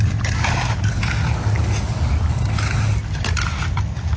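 Dry grapevine canes rustling and scraping against the trellis wires as they are handled and tied, with a sharp click from a handheld electric vine-tying tool about three and a half seconds in, over a steady low rumble.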